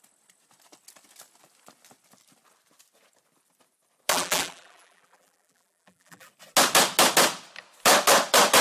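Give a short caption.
Pistol shots fired in quick pairs and fast strings, the double taps of practical shooting.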